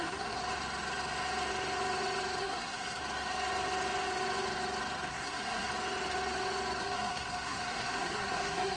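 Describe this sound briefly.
Electric ATV winch motor running under power and slowly reeling in its line.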